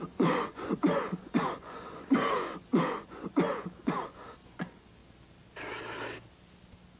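A quick run of short coughs from several people, each dropping in pitch, for about five seconds, followed by a single breathy burst a little after five and a half seconds in.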